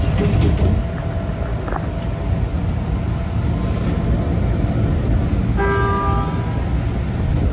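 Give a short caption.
JR 205-series electric train running, heard from the driver's cab, with steady rumble and rail noise.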